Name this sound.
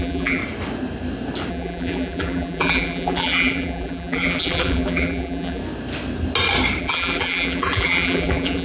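spoon and bowl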